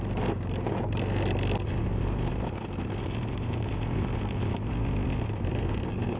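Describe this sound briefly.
ATV engine running steadily as the quad is driven back up a hill.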